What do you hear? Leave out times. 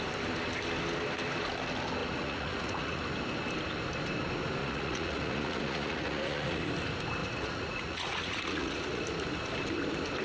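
Shallow rainwater puddle splashing and sloshing as macaques wade, scamper and jump through it: a steady trickle of water with irregular sharp splashes.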